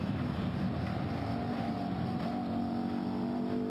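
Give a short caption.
A continuous stream of Harley-Davidson V-twin motorcycles rumbling past together.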